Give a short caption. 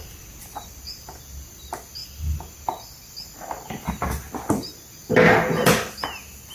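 Rubber balloons being handled and snipped open with scissors over a plastic bowl.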